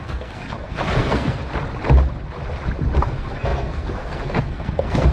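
Wind buffeting the microphone, with irregular low thumps, over water splashing and lapping against the hull of an outrigger canoe on choppy sea.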